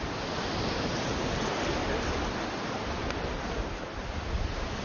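Ocean surf: a steady rush of breaking waves and whitewater.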